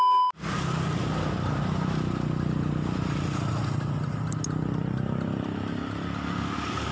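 A loud test-tone beep with static, the sound of a glitchy TV colour-bar transition, cuts off after about half a second. A steady low rumble follows, with two quick clicks about four and a half seconds in.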